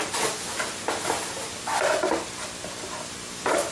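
Small plastic toys and cardboard packaging being handled: a few scattered light clicks, taps and rustles.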